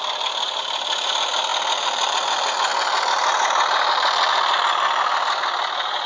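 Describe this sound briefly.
Model Class 24 diesel locomotive's DCC sound, an ESU LokSound 5 decoder playing a Class 25 Sulzer diesel engine sound file through a small sugarcube speaker, running under power, mixed with the rolling rumble of the model's wheels and coaches on the track.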